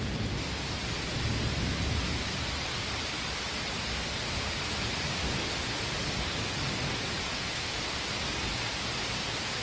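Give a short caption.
Steady rain falling during a thunderstorm.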